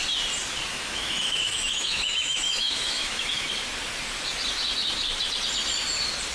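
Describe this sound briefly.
Several small birds chirping and trilling in short, high calls throughout, over a faint steady background hiss.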